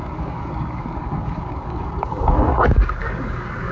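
Water moving in a reef aquarium, heard as a steady low wash through a submerged phone. About two and a half seconds in it swells into a louder rush, with a sharp knock near three seconds.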